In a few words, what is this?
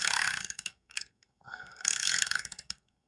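tape runner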